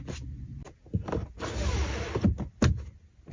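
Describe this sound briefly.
Clicks and rustling as interior fittings are handled.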